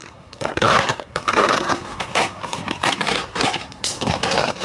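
Cardboard shipping box being handled and pulled open, with rough tearing and rustling of the packaging, loudest about a second in.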